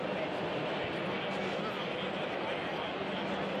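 Crowd babble in a large hall: many people talking at once, a steady wash of voices with no single speaker standing out.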